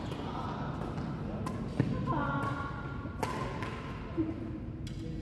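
Badminton rackets hitting a shuttlecock in a doubles rally: about five sharp strikes, one to two seconds apart, with voices in the background.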